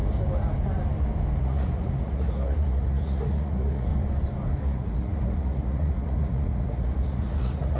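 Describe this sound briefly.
Elizabeth line Class 345 train running through a tunnel, heard from inside the carriage.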